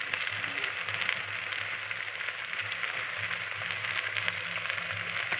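Country chicken pieces sizzling steadily as they fry in oil in a clay pot.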